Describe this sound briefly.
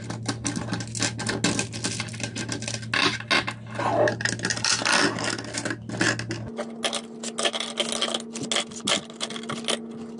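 Plastic lipstick tubes and lip pencils clicking and clattering against each other and against a clear acrylic organizer as they are packed in by hand. There are many quick taps throughout.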